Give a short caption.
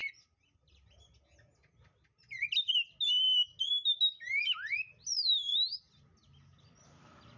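Oriental magpie-robin (kacer) singing in full voice.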